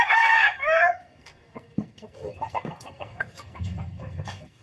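A rooster crowing once, about a second long, at the start; it is the loudest sound. Faint scattered clicks and knocks follow.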